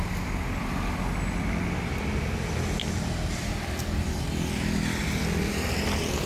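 Road traffic: a vehicle passes by over a steady low rumble of street noise.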